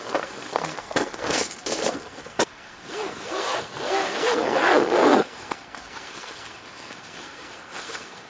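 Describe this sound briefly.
Sleeping bag shell rustling and crinkling as it is handled and stuffed into its stuff sack.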